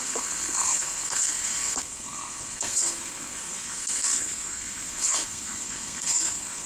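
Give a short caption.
Metal spatula stirring and scraping spiced mango pieces frying in oil in a metal karai, as mango pickle is cooked.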